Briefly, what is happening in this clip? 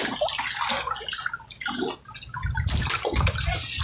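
Sea water sloshing and slapping against the hull of a small outrigger boat in irregular splashes.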